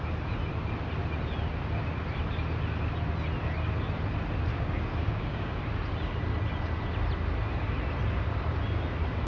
Pocinho, Vila Nova de Foz Côa, Portugal Mapa Sonoro do Rio Douro. Douro River Sound Map
Vila Nova de Foz Côa, Portugal, 21 February 2014, ~17:00